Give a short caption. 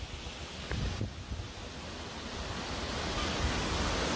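Wind buffeting the microphone.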